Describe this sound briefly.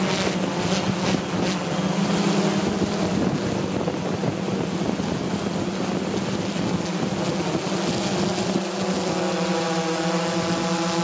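Camera drone's propellers and motors humming steadily close to the microphone, with a high whine above.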